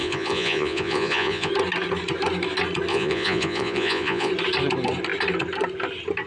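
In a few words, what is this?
diesel engine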